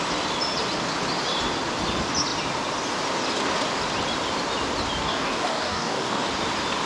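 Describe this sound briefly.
Steady outdoor hiss with brief, high bird chirps scattered through it.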